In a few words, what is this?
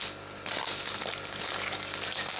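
plastic bag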